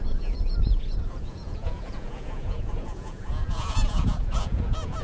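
A large flock of geese honking and calling all at once, many overlapping calls, swelling about four seconds in. A low rumble runs underneath.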